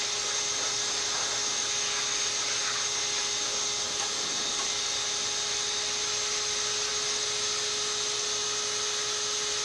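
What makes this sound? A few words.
shop vacuum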